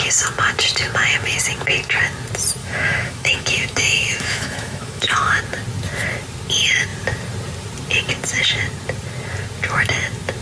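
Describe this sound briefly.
A person whispering close to the microphone in short breathy bursts, with small mouth clicks between them.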